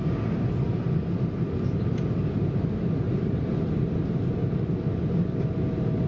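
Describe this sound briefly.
Boeing 777 airliner cabin noise in flight: a steady engine and airflow roar with a thin, steady engine whine on top.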